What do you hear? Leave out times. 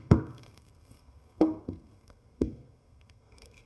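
Nylon-tipped hammer tapping a punch to drive the trigger-group pin out of a pump shotgun's receiver.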